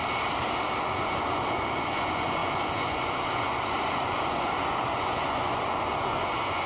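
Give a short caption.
Boeing 767's twin turbofan engines running at high power in a ground engine test: a loud, steady jet noise with high whining tones.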